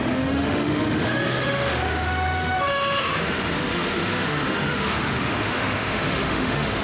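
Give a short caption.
A convoy of lorries driving past one after another, their diesel engines rising in pitch as they pull away.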